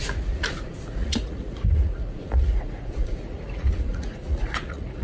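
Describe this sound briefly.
A toddler eating fruit.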